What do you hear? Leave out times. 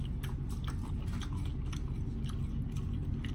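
A person chewing mouthfuls of omelet.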